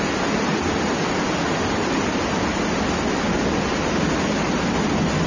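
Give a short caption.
Torrential rain and floodwater rushing down a street, a steady dense rush with no breaks.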